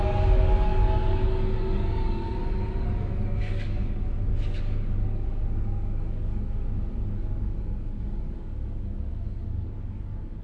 At the Clervaux train station at noon on a hot and windy summer day.
People waiting for the hourly arriving train. The train drives into the station, people enter, a whistle, the train leaves.
Clervaux, Bahnhof
Am Bahnhof von Clervaux um die Mittagszeit an einem heißen und windigen Sommertag. Menschen warten auf den stündlich eintreffenden Zug. Der Zug fährt in den Bahnhof ein, Menschen steigen ein, ein Pfeifen, der Zug fährt ab.
Clervaux, gare ferroviaire
Midi à la gare ferroviaire de Clervaux, un jour d’été chaud et venteux. Des personnes attendent le train qui arrive toutes les heures. Le train entre en gare, des passagers montent, le train repart.
Project - Klangraum Our - topographic field recordings, sound objects and social ambiences
Luxembourg, July 2011